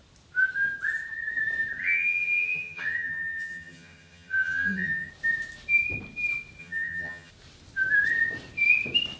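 A person whistling a slow, halting tune: about a dozen clear notes, several sliding up into pitch, climbing to the highest notes near the end.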